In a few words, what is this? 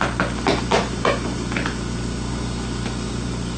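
cat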